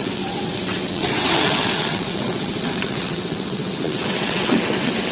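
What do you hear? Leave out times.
An engine running steadily.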